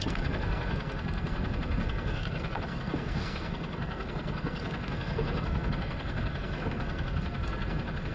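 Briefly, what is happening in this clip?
Wind buffeting the microphone: a steady low rumble.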